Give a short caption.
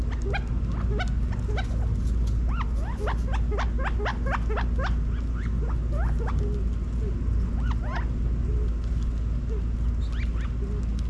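Quail pecking at seed on concrete: bursts of quick, light ticks that come and go over a steady low hum.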